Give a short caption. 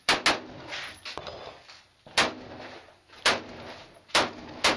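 About a dozen AR-15 rifle shots.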